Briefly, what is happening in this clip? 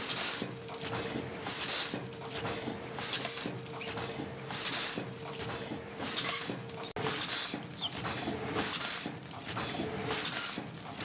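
Automatic spout-pouch filling and capping machine running.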